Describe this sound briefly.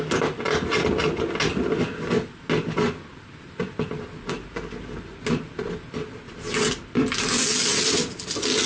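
Tape being peeled off painted paper, with the paper sheets handled and laid down on a wooden board.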